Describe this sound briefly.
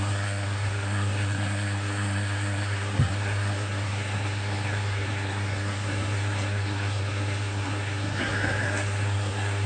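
Ponsse Ergo forest harvester's diesel engine idling steadily with a low, even hum while the machine stands.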